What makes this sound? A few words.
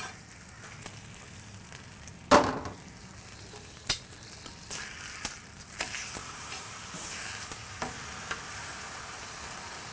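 sizzling steak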